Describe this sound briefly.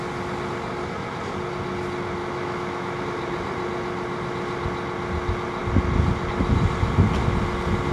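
Dresden suspension railway running.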